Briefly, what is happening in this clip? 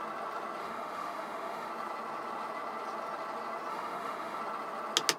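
Hand woodcarving at a bench.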